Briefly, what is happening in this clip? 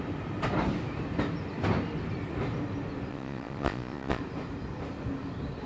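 Passenger coaches rolling away on the track, their wheels clicking over rail joints in uneven pairs over a steady rumble. The sound fades as the train draws off.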